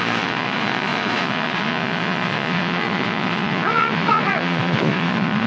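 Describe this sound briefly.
Land Rover engine running hard under acceleration, its pitch stepping down at gear changes and climbing again as it revs.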